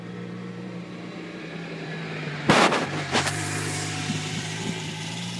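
A sand wedge splashes through greenside bunker sand in a bunker shot about halfway through: a sharp hit, a second smaller crack a moment later, then a brief hiss of sprayed sand. A motor vehicle's engine hums steadily underneath.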